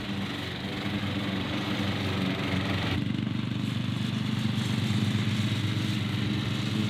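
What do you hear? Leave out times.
Ride-on lawn mower engine running steadily under load while it cuts grass.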